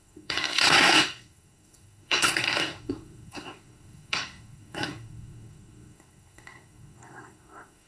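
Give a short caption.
Metal keys and small parts of an aluminium key organizer clinking as they are taken apart and set down on a table.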